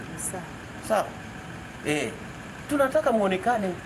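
A man speaking Swahili in short broken phrases, then more continuously near the end, over a steady low background hum.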